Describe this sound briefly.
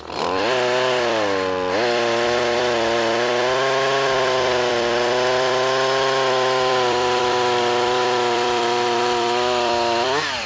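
Chainsaw cutting through a cedar log, its pitch sagging and recovering as the chain loads in the wood.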